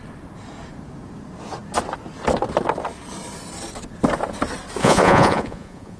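Cardboard shipping box handled and laid onto wooden roof-rack slats: a few knocks and rustles, then a louder scraping slide with a dull thud as it settles, about four and a half seconds in.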